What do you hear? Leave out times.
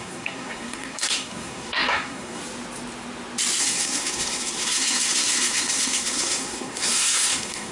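Kitchen handling sounds of spoons and spice containers.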